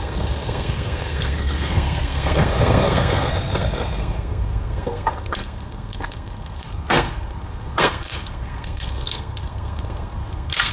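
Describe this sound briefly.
Dry wood cracking and snapping in sharp, irregular reports.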